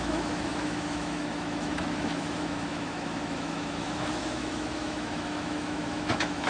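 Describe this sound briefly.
JCB 3DX backhoe loader's diesel engine running at a steady working speed while the backhoe digs, with a few short knocks.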